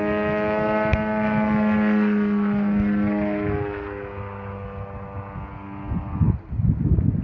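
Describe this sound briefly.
Giant-scale RC Edge aerobatic plane's GP 123 gas engine, with rear-exit canister mufflers and a 27x11 carbon-fibre prop, running in flight overhead.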